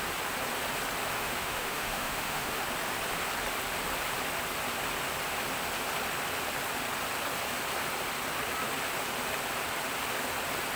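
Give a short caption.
Water rushing and churning into a pool through a strong inflow, a steady rushing sound.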